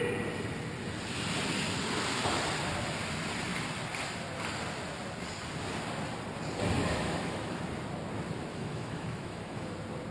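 Ice hockey game sound in a rink: a steady noisy rush of skates on the ice, with a heavy thump about six and a half seconds in, the loudest moment.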